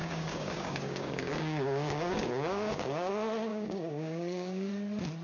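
Rally car engine running hard on a stage. Its pitch holds fairly steady at first, then climbs and drops several times as it accelerates and lifts, and settles again near the end. A single sharp knock comes late in the run.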